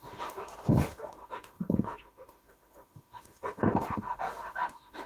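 Two dogs play-fighting, making a few short, sharp noises about a second apart, the loudest about three and a half seconds in, with softer mouthing and breathing sounds between.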